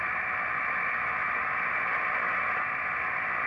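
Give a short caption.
Steady receiver static from a LimeSDR software-defined radio tuned to the shortwave bands, a band-limited hiss with no signal coming through.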